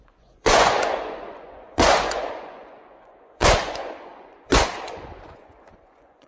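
Four shots from a semi-automatic competition rifle, fired at uneven intervals of about a second to a second and a half. Each shot rings out in a long echo that fades over about a second.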